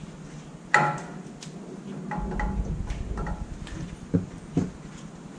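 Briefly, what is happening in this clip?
Metal clinks and knocks from a brake caliper, its new pads and spring retainers being handled as the pads are squeezed in against the springs and the caliper is worked down over them. About seven sharp separate clinks, some ringing briefly.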